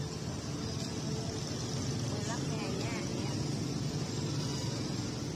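Steady background street noise: a low traffic rumble under a constant hiss, with faint voices about two and a half seconds in.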